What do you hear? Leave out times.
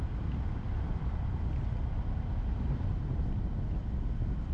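Riding sound of a 2022 Honda Grom, its 125 cc single-cylinder engine running at a steady pace under a heavy, even rush of wind on the camera microphone.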